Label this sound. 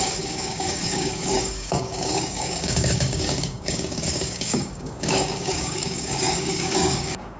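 egg beater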